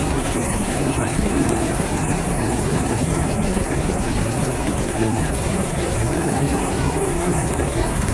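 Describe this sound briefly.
A short sweep falling in pitch.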